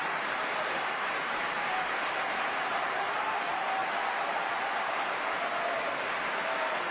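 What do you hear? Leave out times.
Large opera-house audience applauding in a long, steady ovation, with scattered cheering voices, after a tenor aria: an ovation calling for an encore.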